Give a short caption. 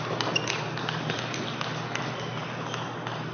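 Table tennis balls clicking off rackets and the table in practice rallies: many sharp, irregular clicks, over a steady low hum.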